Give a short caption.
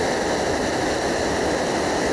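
Water spilling over a low river weir, a steady rush of falling water.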